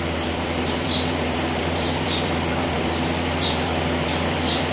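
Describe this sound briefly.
A steady low mechanical hum with a constant rushing noise underneath.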